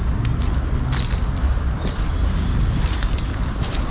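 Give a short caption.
Footsteps on paving: irregular short clicks over a steady low rumble, with a couple of brief high chirps.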